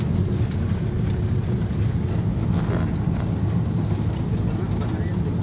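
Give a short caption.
Jet airliner cabin noise heard at a window seat: a loud, steady, deep rumble of engines and airflow in flight.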